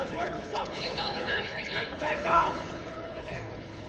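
Spectators' voices shouting indistinctly in a gymnasium, loudest about two and a half seconds in.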